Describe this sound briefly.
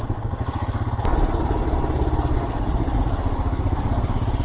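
Motorcycle engine running steadily under way.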